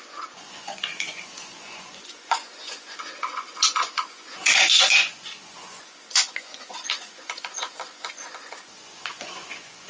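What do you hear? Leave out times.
A screwdriver working small steel screws out of a lathe's chuck guard switch and its conduit: scattered metal clicks and short scrapes.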